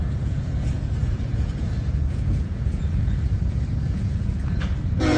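Freight train tank cars rolling past with a steady low rumble of wheels on rail. About four and a half seconds in, a train horn starts suddenly, holding a multi-note chord.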